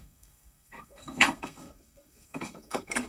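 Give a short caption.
A small iron lever from a crepe iron is scraped and knocked in a bench vise: several short metallic scrapes and clanks.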